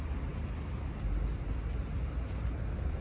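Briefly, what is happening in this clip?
Steady city traffic noise, a low rumble with no single vehicle standing out.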